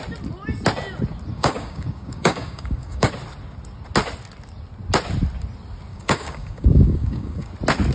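Steel baseball bat hitting the cracked screen of a flat-panel Sony TV over and over, about nine sharp hits at roughly one a second.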